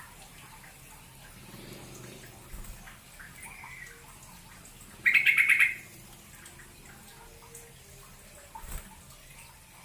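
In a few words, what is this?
bulbul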